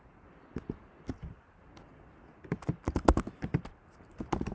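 Typing on a computer keyboard: a few scattered key clicks, then a quick run of keystrokes about halfway through and another starting near the end.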